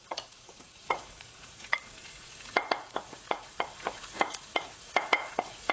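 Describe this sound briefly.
Chopped onion, garlic and turmeric sizzling as they go into hot oil in a non-stick frying pan, with many sharp clicks and taps as the food is tipped and scraped off a glass dish into the pan.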